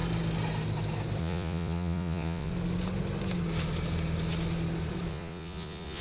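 UAZ-469 soft-top off-roader's engine running steadily at low revs as the vehicle creeps over the forest floor, its pitch dipping slightly about halfway through and the sound easing off near the end.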